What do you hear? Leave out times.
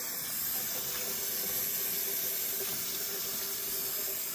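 Kitchen faucet running into a stainless steel sink while dishes are rinsed, a steady stream of water. Several sharp knocks and clinks of dishware against the sink.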